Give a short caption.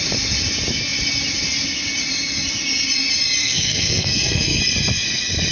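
A train moving through the station.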